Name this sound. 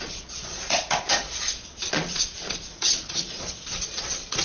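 cake pan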